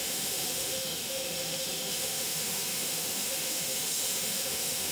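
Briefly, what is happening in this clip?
Kitchen faucet running a steady stream of water into a stainless steel sink.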